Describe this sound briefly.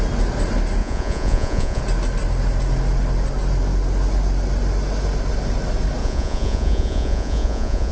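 Inside a moving city bus: the diesel engine's steady low drone and road rumble.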